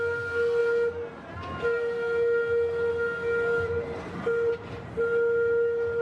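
Arrow mine train roller coaster running through curving steel track, with a steady high squeal that breaks off briefly a few times, typical of the train's wheels grinding through the curves, over a low rumble from the train.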